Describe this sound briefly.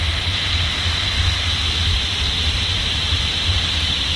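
Steady rushing wind and road noise of a car driving at speed on a race track, over a low, even drone, with no clear rise and fall of the engine revs.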